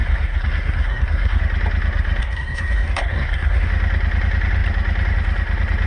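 Motorcycle engine running while the bike is ridden, heard from a camera mounted low on the bike, with heavy low rumble. A couple of sharp ticks come about two and two and a half seconds in. The sound cuts off abruptly about five and a half seconds in, leaving near silence.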